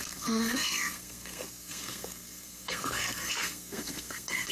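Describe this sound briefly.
A child whispering softly while placing a small snowman figurine by hand, with a few faint clicks and taps as it is set down.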